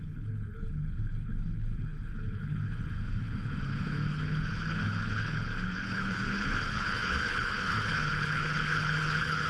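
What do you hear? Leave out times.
1995 Ford F-150's 5.0 L (302) V8 exhaust.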